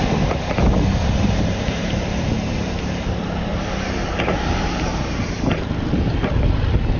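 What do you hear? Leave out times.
Wind rushing over the camera microphone on a moving bicycle, with tyre and road noise.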